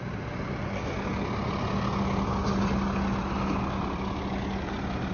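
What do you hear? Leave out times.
Mack LR garbage truck with a McNeilus side-loader body running.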